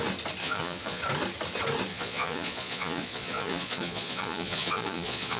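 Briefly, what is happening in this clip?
Old black stationary diesel engine of 22–24 horsepower running steadily.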